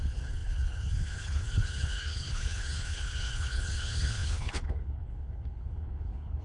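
Brushless motors and propellers of a small ducted whoop quadcopter whining as it flies in close to land, the pitch wavering with the throttle. About two-thirds of the way in the whine cuts off suddenly as the motors are disarmed, followed by a brief click.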